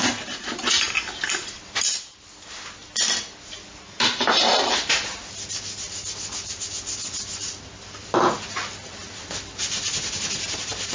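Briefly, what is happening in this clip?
Small hand saw cutting thin wooden strips in two spells of quick strokes, with short wooden knocks and clicks as the strips are handled in between.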